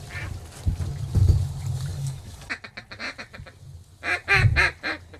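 Ducks quacking in quick stuttering runs, the strongest run about four and a half seconds in, with a low rumble on the microphone about one and a half seconds in.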